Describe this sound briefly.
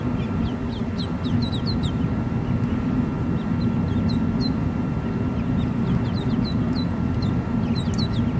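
Mallard ducklings peeping.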